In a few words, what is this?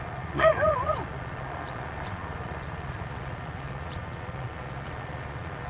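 dog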